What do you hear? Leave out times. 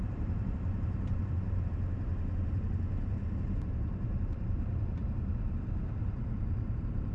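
1997 Ford F-350's 7.3-litre Power Stroke turbo-diesel V8 running steadily while the truck drives, heard from inside the cab as a constant low engine hum mixed with road noise.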